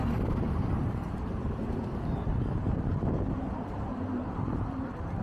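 City street ambience: a steady low rumble of road traffic, swelling a little near the start and again about two and a half seconds in.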